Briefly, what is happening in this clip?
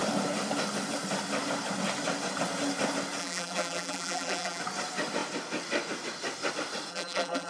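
Steam locomotive hauling a train of coaches away, its exhaust beats and steam hiss in a quick even rhythm, fading steadily as the train recedes.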